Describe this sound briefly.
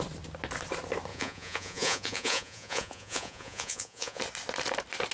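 Paper mailing envelope being opened and handled: irregular crinkling and rustling of paper with small tearing sounds.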